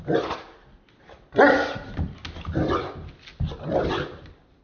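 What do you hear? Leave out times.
Cane Corso dogs, an adult and a puppy, barking in short irregular bursts during a play fight.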